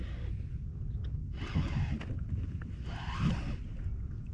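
Wind buffeting the microphone in a steady low rumble, with two short rushes of noise about two and three and a half seconds in.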